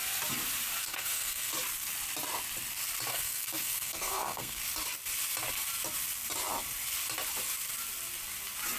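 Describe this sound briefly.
Shrimp frying in hot oil in a steel wok.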